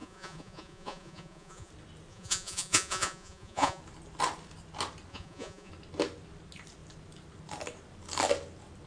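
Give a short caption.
Close-miked crunchy eating of fried murukku.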